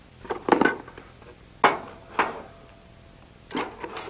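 Small Stanley steel squares, taped together, being handled and pulled apart: a few sharp metallic clicks and clinks spread through a few seconds, one followed by a faint ringing tone.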